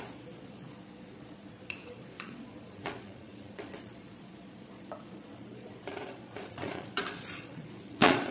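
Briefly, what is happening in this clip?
Metal utensils knocking and scraping against a tawa (flat griddle) as an aloo paratha is turned and pressed while it cooks. There are scattered clanks.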